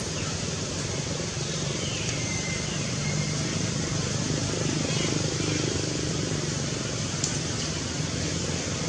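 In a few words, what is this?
ambience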